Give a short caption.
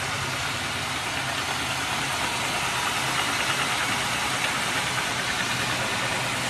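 Homemade magnet engine rig running steadily, its small 12 V electric drive motor spinning the flywheel and crankshaft with a constant low hum and whir.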